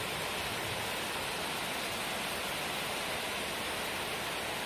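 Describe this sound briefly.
Heavy tropical downpour: rain pouring steadily and loudly, an even rush of noise with no letup, over a street running with floodwater.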